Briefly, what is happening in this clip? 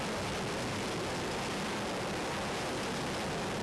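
Jet engines of an EA-6B Prowler running close by on an aircraft carrier's flight deck: a loud, steady rush that does not let up.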